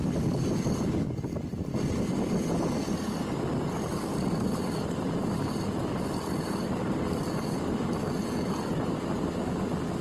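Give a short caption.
Wood lathe running with a steady motor hum while a hand chisel cuts a spinning wooden blank.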